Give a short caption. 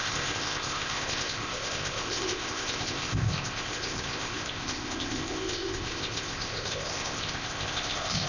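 Masala-coated raw banana slices shallow-frying in oil on a dosa tawa: a steady sizzle with fine crackling.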